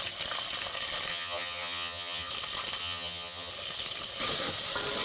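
Chopped onions frying in hot oil with a tempering of cumin, mustard seeds, dried chillies and garlic paste: a loud, steady sizzle with a few faint clicks of stirring.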